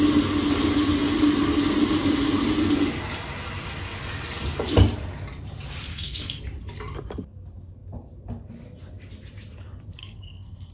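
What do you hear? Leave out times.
Bathroom sink tap running steadily.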